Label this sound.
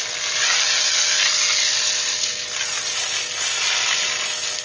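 water hose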